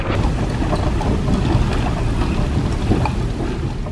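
Wind noise on a handheld camera's microphone while riding a bicycle: a steady, low rushing rumble.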